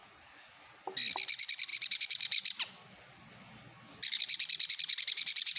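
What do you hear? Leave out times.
Baby sun conure chick begging while being hand-fed.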